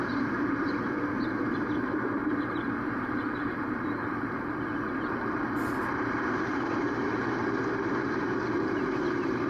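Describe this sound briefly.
Steady road traffic noise from cars and pickup trucks driving through a street intersection.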